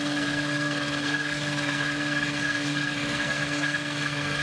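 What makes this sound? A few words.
tractor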